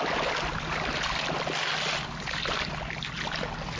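Shallow seawater splashing and sloshing around a wader's legs and feet, with small irregular splashes over a continuous wash.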